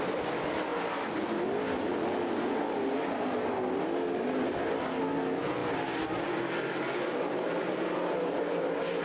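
A pack of dirt late model race cars' V8 engines running hard together, several engine pitches weaving up and down as the cars accelerate and lift through the turns.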